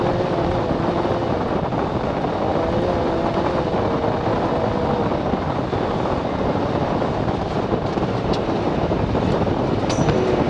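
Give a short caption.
Can-Am Maverick X3 DS side-by-side's turbocharged Rotax three-cylinder engine running hard through a Yoshimura exhaust with the catalytic converter deleted, over a steady rush of road noise.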